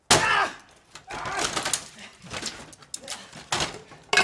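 Heavy blows of a tool against a wooden door, the wood cracking and splintering. There is a loud blow just after the start and another near the end, with smaller knocks and cracks between them.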